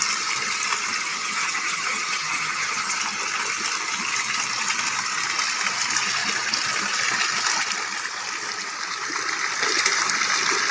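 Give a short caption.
Water pouring steadily from an open trough spout and splashing into the ground below.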